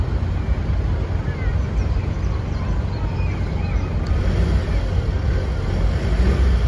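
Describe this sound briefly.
Steady low rumble of road vehicles.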